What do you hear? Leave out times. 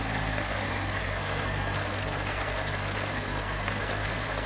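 Mitsubishi diesel engine running steadily, driving a river sand-suction pump, with the even rush of sand slurry pouring from the discharge pipe.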